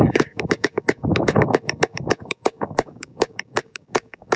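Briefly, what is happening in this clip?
A metal drift struck with light hammer taps to drive a ball bearing into its seat in an aluminium crankcase half of a KTM 50 mini two-stroke engine.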